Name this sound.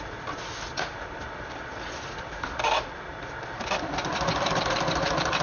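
sewing machine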